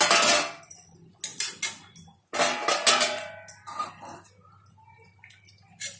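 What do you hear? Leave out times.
Metal clattering and scraping of a steel lid and a steel ladle against an iron kadai as the curry is stirred.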